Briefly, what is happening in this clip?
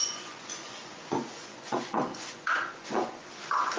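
Glassware and other shopping being handled and set down in a kitchen: a series of knocks and clinks.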